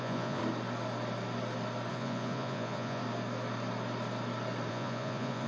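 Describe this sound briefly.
Electric hair clippers running with a steady low buzz while cutting hair.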